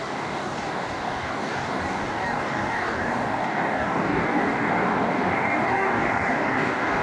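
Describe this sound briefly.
Airbus A319-111's CFM56 turbofan engines on final approach.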